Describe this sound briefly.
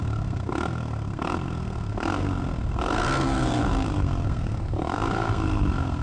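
Suzuki DR-Z125L's single-cylinder four-stroke engine, breathing through a Yoshimura Alpha slip-on exhaust, revved repeatedly while standing still. The pitch climbs and falls again over and over, quick blips alternating with longer sweeps.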